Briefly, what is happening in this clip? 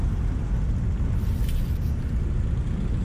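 Strong wind buffeting the microphone.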